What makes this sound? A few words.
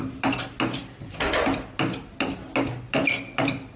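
mortar and pestle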